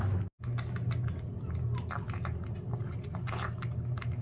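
Puppy eating soft mashed food from a stainless steel bowl, with quick, irregular wet chewing and smacking clicks over a low steady hum.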